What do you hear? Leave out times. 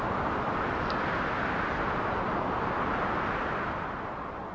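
A steady rushing noise like wind.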